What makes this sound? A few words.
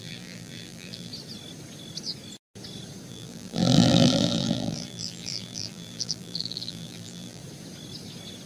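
tiger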